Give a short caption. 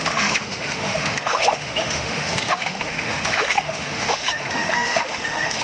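Water splashing and trickling in a basin while wet hands handle fish, with many small wet clicks and slaps.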